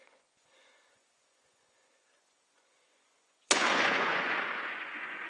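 A single hunting-rifle shot fired at a bull elk about three and a half seconds in: one sharp, very loud report that fades slowly over the next two seconds.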